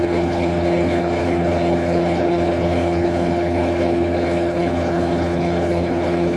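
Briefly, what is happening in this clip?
Outboard motor of a small boat running at a steady cruising speed, one unchanging drone with no rise or fall in pitch.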